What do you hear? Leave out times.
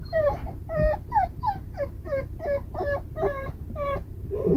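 A puppy whimpering: a faint thin high whine.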